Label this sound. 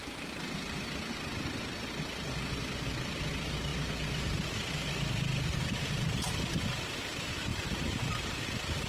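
car engine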